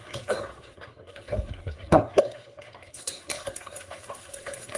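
Coil-spring whisk stirring hot sauce and melted butter in a stainless steel pot, its wires scraping and clinking against the pot. There are a few louder knocks about one and a half seconds in, and quick rattling clicks in the second half.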